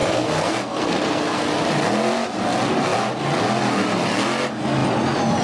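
Monster truck engine revving hard, its pitch rising and falling again and again as the truck accelerates and lets off across the dirt.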